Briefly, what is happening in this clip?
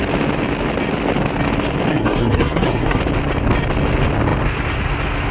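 A 22-foot Hydra-Sports boat's engine droning steadily at running speed, under a steady rush of wind and water past the hull.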